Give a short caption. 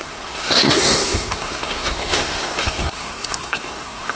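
Footsteps and rustling in dry grass and brush, with scattered small clicks and knocks, in irregular bursts.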